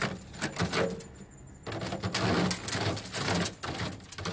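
Small three-pronged hand cultivator scraping and stirring compost across a sifting screen of half-inch welded hardware cloth: gritty scratching with the clicks of metal tines on the wire. A few separate scrapes come first, and about two seconds in it becomes a continuous rasping.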